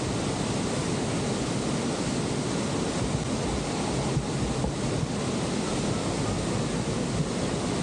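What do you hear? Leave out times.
Steady roar of the Horseshoe Falls at Niagara, a constant rush of falling water with wind buffeting the microphone.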